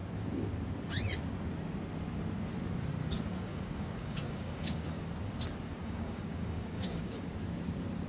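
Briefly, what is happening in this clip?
Male olive-backed sunbird calling.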